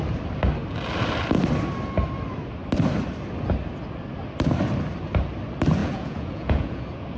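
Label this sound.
fireworks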